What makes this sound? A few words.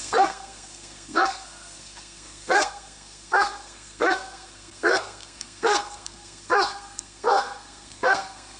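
dog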